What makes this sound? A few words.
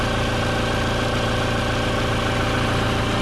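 diesel engine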